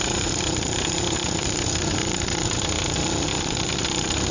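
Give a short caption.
Impact wrench hammering steadily on a lug nut to pull a new wheel stud into the rear hub flange.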